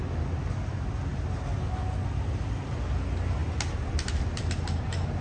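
Outdoor city street noise at a busy pedestrian crossing: a steady low rumble, with a quick run of sharp, irregular clicks about three and a half seconds in.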